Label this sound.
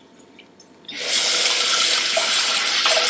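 faucet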